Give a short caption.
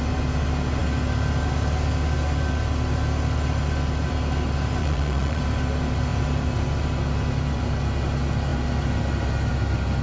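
CFMoto ATV engine running steadily at an even cruising speed, with a strong low drone.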